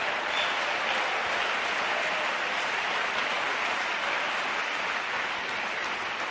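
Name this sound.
applause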